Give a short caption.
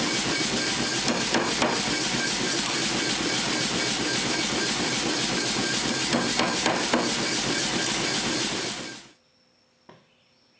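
Hammer blows on a handled top tool forging red-hot steel petals on an anvil block, in clusters of quick strikes, over a loud steady hiss.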